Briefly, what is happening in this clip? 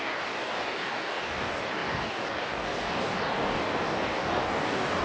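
Steady, continuous wash of ocean surf.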